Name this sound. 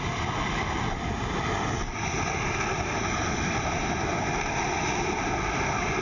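jet engine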